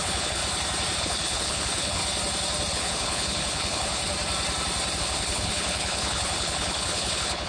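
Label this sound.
band saw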